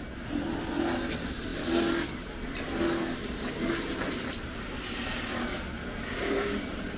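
Steady background din of a busy market alley, with short, broken low sounds recurring through it.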